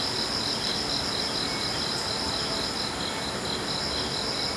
TNUA, 29 July.7pm
record at, 29 July, 2008.7pm.
Taipei National University of the Arts
Taipei City, Taiwan